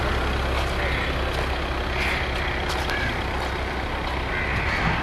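City street traffic: a steady low rumble of vehicles, with a few faint higher tones over it.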